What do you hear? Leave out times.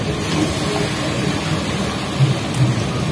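Mutton pieces sizzling in oil and onion-tomato masala in an aluminium pressure cooker: a steady hiss.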